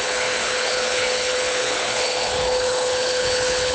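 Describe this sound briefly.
Upright vacuum cleaner running outdoors with a steady motor whine and rush of air.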